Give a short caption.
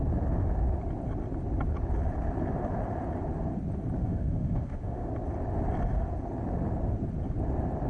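Airflow buffeting an action camera's microphone during a tandem paraglider flight: a loud, steady rush of wind noise that swells and eases a little.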